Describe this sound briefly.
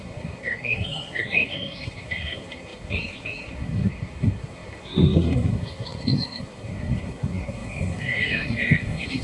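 Small songbirds chirping and singing in short, high phrases over a faint steady background.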